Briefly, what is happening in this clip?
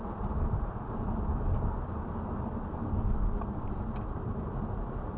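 Steady low rumble of a car's tyres and engine at about 70–85 km/h on a partly wet road, heard from inside the cabin.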